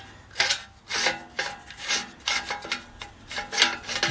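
Plastic recoil-starter pulley scraping and ratcheting in its housing as it is twisted back and forth by hand to seat it, in short strokes about two a second. A brief low hum near the end.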